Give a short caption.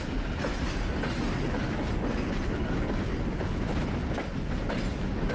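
Freight train of steel open-top hopper cars rolling steadily past: a continuous rumble of steel wheels on rail with a running clatter of clicks and clacks as the wheels pass over the track.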